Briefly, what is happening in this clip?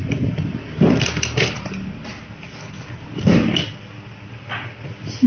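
A person chewing a mouthful of soft food with the mouth closed, with scattered small mouth and handling noises.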